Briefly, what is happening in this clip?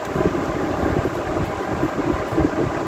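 Steady mechanical background rumble with a faint hum, without speech.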